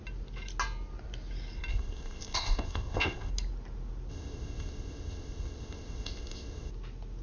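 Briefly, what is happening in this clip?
Cooked lobster shell being broken apart by hand at the claw: scattered sharp cracks and clicks.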